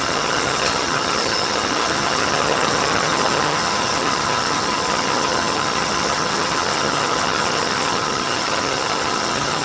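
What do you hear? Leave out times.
Steady machinery din of a textile mill running.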